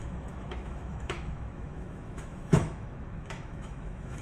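Metal tongs clicking and knocking against the ridged plate of an electric contact grill while a grilled tortilla wrap is handled: a handful of light clicks, one louder knock a little past the middle, over a steady low hum.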